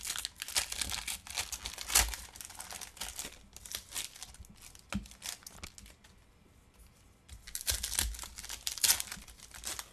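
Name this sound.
card pack wrapper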